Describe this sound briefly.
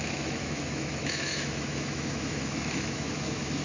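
Concrete pump and ready-mix truck running steadily while concrete is pumped through a hose. It is louder.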